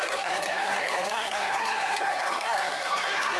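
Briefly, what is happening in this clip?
Crowd of onlookers calling and shouting over one another, many voices overlapping, with scattered clapping.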